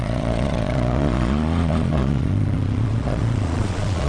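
Honda Foreman ATV's single-cylinder four-stroke engine running while riding, its note dipping and rising again with the throttle.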